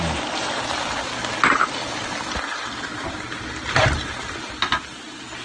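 Pork belly pieces sizzling in hot fat in a frying pan just after fish sauce is poured in, the sizzle dying down gradually. Metal tongs clatter against the pan a few times, loudest just under one and a half seconds in.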